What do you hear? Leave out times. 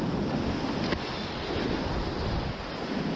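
Whitewater rapids rushing and splashing around a kayak running them, heard close up with spray and wind buffeting the microphone. The noise is steady, swelling and easing as the boat drops through waves.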